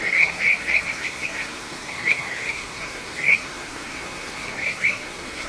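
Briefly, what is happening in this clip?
Kajika frogs (Buergeria buergeri) calling.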